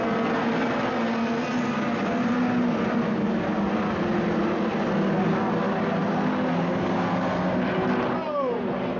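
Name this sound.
race car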